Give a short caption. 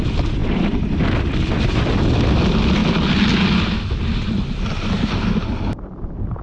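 Wind buffeting the microphone while skiing down through powder, a steady low rumble.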